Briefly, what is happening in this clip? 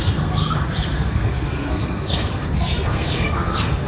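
Several birds chirping and calling, with many short high chirps and a few lower whistled notes, over a steady low background rumble.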